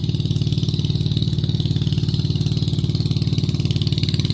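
A small engine running steadily at an even, unchanging speed, low-pitched and continuous.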